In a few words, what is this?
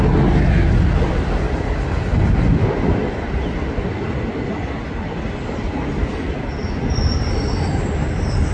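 train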